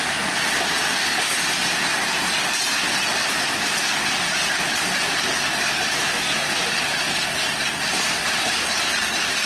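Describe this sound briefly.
Passenger coaches of a departing express train rolling away on the track. The wheels click over rail joints, and the noise fades steadily as the train draws off.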